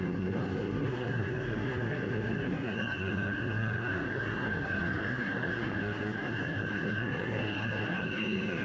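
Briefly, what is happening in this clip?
Several Type 74 tanks on the move together, their air-cooled V10 diesel engines running under load.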